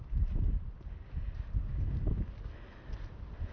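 Wind buffeting the microphone in irregular gusts, a low rumble that rises and falls.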